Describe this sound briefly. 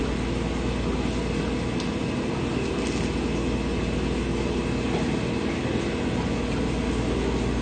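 A steady mechanical hum, like an air conditioner running, with scattered small clicks of someone chewing crisp toasted sandwich bread.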